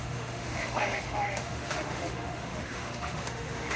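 Ride interior heard without its soundtrack: a steady low hum with a few sharp clicks scattered through it, and brief murmured voices of other riders about a second in.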